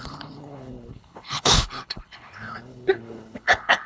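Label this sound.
civet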